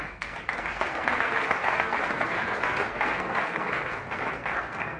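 Audience applauding, breaking out suddenly and tailing off near the end.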